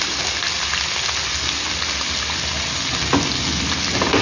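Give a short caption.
Crab, pineapple and vegetables sizzling steadily in a wok over a gas flame, with a handful of sharp clicks of metal tongs against the pan.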